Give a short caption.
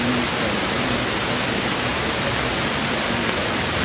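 A steady, even hiss that does not change.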